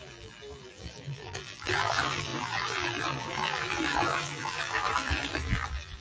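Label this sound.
water pouring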